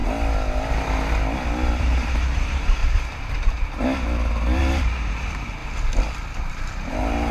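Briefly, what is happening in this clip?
KTM 300 two-stroke dirt bike engine revving up and down over and over as it is ridden, over a steady low rumble with scattered knocks and rattles.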